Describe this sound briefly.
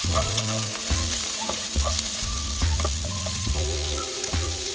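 Sliced onion, green onion and carrot sizzling in a hot stone-coated nonstick wok, stirred and scraped with a wooden spatula in frequent small clicks. A backing track with a repeating bass line plays underneath.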